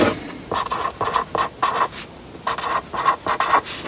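Pen writing on paper on a clipboard: a run of short, faint scratching strokes as words are handwritten.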